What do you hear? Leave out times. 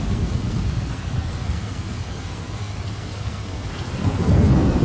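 Heavy, steady rain, a downpour, with thunder rumbling low.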